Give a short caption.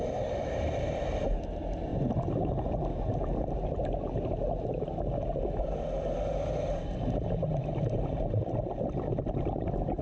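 Scuba diver's regulator breathing underwater.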